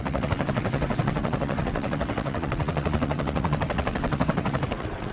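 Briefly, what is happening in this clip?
Helicopter rotor chop and engine noise heard from the aircraft, fading in from silence and pulsing rapidly.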